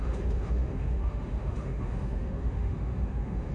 Recorded on a train while going through a windy mountain pass